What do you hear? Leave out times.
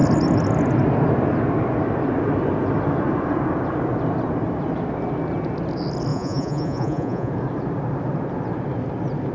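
Boeing 737-400's CFM56 turbofan engines at takeoff/climb thrust: a broad jet roar that slowly fades as the airliner climbs away after takeoff.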